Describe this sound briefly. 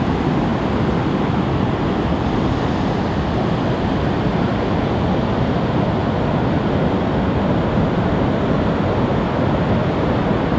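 Steady rush of ocean surf breaking on a sandy beach, mixed with wind on the microphone, even throughout.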